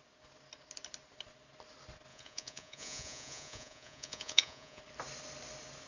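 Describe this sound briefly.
Wrench turning the nut on a threaded-rod bearing press that draws a sealed wheel bearing into a Harley-Davidson wheel hub.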